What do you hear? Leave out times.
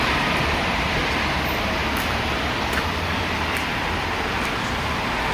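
Steady outdoor background noise: a low rumble from wind on the microphone and distant road traffic, with no distinct events.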